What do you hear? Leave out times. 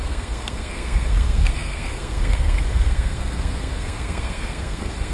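Low, uneven rumble of water and movement around a fishing kayak, swelling a couple of times, with a few faint ticks.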